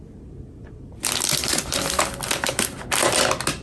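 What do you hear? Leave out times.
Crinkling of a foil-lined plastic snack bag of Kkobuk Chips as it is unclipped, pulled open and a hand reaches inside.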